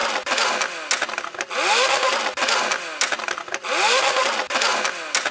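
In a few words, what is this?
car exhaust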